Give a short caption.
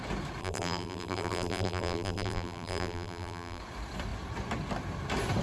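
Mack LEU garbage truck with a McNeilus Contender front-loader body working on route. Its diesel engine revs up several times, with repeated clanks and bangs of metal and air-brake hisses.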